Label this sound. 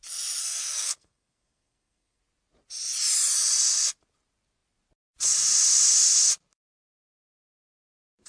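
cockroach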